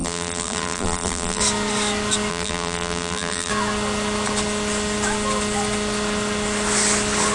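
Steady electrical mains hum in a webcam recording, with a few sharp clicks and knocks from the camera being handled, most of them in the first second and a half and one more near the middle.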